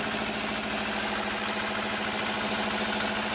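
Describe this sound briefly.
Air-cooled twin-cylinder motorcycle engine running steadily at idle while warming up, its helical camshaft set to minimum duration like a standard cam.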